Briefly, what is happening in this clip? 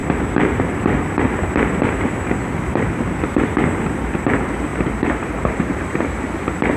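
Aerial fireworks display.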